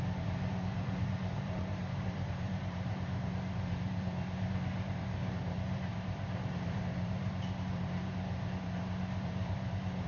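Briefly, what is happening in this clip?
Miele Novo Duo washing machine in its final spin.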